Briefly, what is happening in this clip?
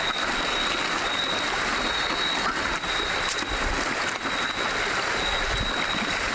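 Steady rush of stream water, with a continuous high-pitched insect trill over it.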